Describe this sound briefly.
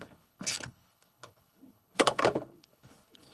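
Ratchet wrench with a 12 mm socket clicking in runs of quick strokes as bolts are driven through the seat-back bracket.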